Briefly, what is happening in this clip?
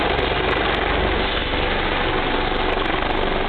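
Airbus AS365 N3+ Dauphin rescue helicopter hovering close by.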